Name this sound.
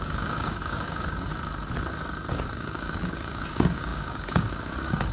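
footsteps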